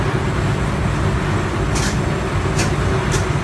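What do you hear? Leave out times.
Commercial refrigerator's condensing unit (compressor and condenser fan) running steadily with a loud, even hum while refrigerant is charged through the gauge manifold.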